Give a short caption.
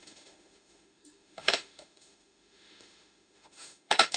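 Clinks and knocks of crockery and a knife on a kitchen worktop as a quiche is set down, cut and a slice served onto a plate.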